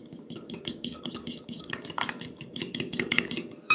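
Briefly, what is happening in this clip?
Metal fork whisking egg and flour batter in a glass bowl.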